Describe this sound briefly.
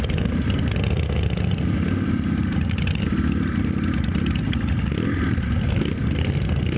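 Several motorcycle engines running at low speed, a loud, steady low rumble.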